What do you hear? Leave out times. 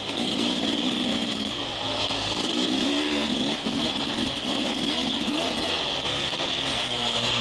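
Enduro dirt bike engine heard from on the bike, revving up and down over and over as it is ridden hard along a trail.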